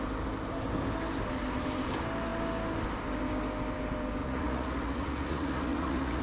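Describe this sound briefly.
Backhoe loader's diesel engine running steadily under digging load as the bucket scoops soil, its pitch shifting slightly as the arm works.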